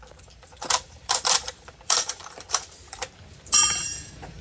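7.62x39 cartridges being pressed from a stripper clip into a Type 56 SKS's fixed magazine, a string of sharp metallic clicks. About 3.5 s in, the loudest sound: the bolt closes with a sharp metallic clack and a ringing that fades, the empty clip coming out.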